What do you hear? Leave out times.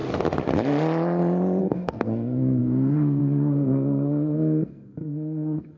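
Rally cars' engines revving hard through rising and falling gear changes as they are driven flat out on loose gravel, in a string of short passes that cut abruptly from one car to the next.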